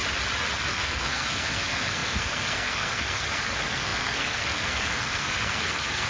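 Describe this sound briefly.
Small waterfall pouring from a stone-wall spout into a koi pond, a steady light splashing of water.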